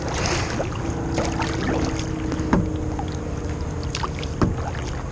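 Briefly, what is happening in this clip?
Kayak paddle strokes: a double-bladed paddle dipping and pulling through calm lake water, with light splashing and dripping. There are a couple of sharp knocks.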